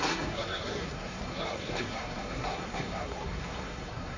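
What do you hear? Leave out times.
Busy roadside traffic: vehicle engines running steadily.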